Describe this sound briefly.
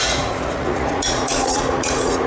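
Metal tongs clinking and scraping against a stainless steel pan as cannellini beans are added and stirred into wilted escarole, with a string of separate clinks.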